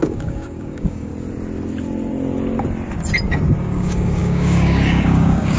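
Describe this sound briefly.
Motorcycle engine running as the bike is ridden.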